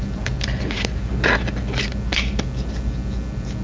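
Light handling sounds from hands at a table: a few soft rustles and small clicks, with one sharper click a little past halfway, over a faint steady hum.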